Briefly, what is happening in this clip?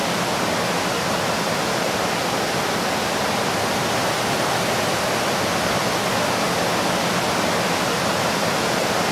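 Steady, even rushing noise that holds unchanged throughout.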